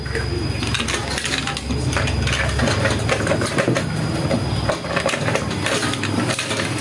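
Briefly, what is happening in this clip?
Rice cooker plastic body parts being handled and fitted back together: the plastic outer shell knocks, scrapes and clicks against the inner housing and wiring in a steady run of small clatters. A low hum runs underneath.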